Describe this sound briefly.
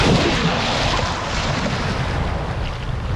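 Sea waves washing over a submerged concrete walkway as the tide rises, water rushing and splashing across it.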